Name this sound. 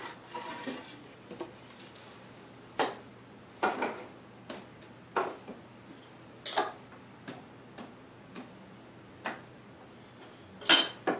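hand saw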